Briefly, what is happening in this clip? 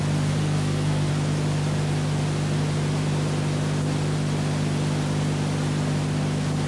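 Steady hiss with an unchanging low electrical hum and no other sound: the background noise of an old analog transfer of silent archival film.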